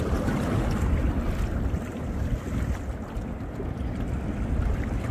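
Steady wind noise buffeting the microphone, with choppy water splashing around a small boat.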